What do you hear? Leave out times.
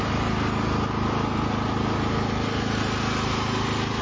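Steady, loud engine drone from nearby machinery, unchanging in pitch and level.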